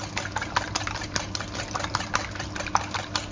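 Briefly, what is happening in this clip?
Wire whisk beating eggs in a stainless steel bowl: fast, even metal-on-metal clicking.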